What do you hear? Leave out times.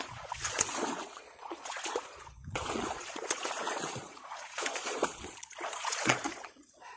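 Wading through shallow flood water while a fishing net is hauled up out of it hand over hand.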